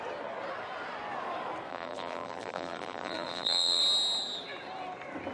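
Stadium crowd noise with indistinct voices during a football play. About three and a half seconds in, a referee's whistle blows shrill and steady for about a second, blowing the play dead after the tackle.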